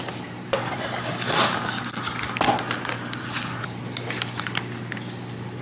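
Packaging handled by hand: a paper cake box opened, then a thin clear plastic cake wrap crinkling as it is peeled off a slice of cake. There are two louder rustles about one and a half and two and a half seconds in, then lighter crinkles.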